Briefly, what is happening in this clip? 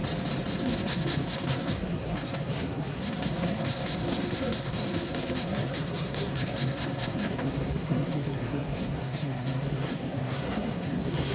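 Black felt-tip marker scratching faintly across paper as an area is coloured in, stroke after stroke, with a few short pauses.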